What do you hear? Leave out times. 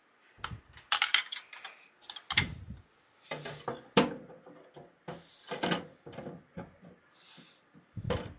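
Plastic filament spool and spool holder being handled and fitted against a 3D printer's side: a string of irregular plastic knocks, clicks and scrapes with short pauses between them.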